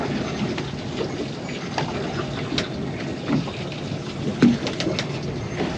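Water lapping and sloshing gently against the hull of a drifting boat, with a few faint scattered clicks and knocks.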